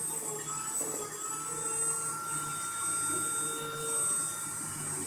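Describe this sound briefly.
High-speed drilling spindle of an fcarve PCB Master CNC machine whining steadily as it drills through four stacked circuit boards, its pitch dipping slightly now and then.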